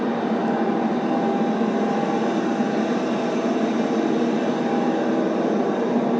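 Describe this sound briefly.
An audio recording played back over courtroom speakers: a steady, even rumble of noise with a low hum and no voices.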